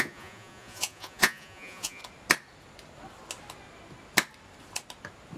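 Spring-loaded desoldering pump (solder sucker) clicking sharply as it is cocked and fired, about a click a second at uneven spacing, some in quick pairs, while sucking solder from a CRT TV flyback transformer's pins.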